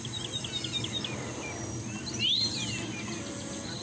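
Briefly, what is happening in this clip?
Outdoor ambience.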